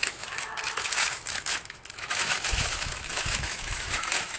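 Thin clear plastic parts bags crinkling and rustling as they are handled and opened by hand, with a few dull low bumps about three seconds in.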